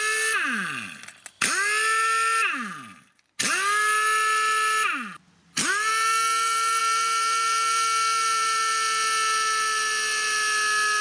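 Pneumatic impact wrench run free in four bursts, the last about five and a half seconds long. Each burst spins up quickly to a steady high whine and winds down with a falling pitch when released.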